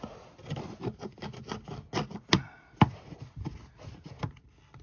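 Plastic air filter cover being fitted onto the air intake housing of a Beta Marine 20 marine diesel: a run of small clicks, taps and rubbing of plastic on plastic, with two sharper clicks about two and a half and three seconds in.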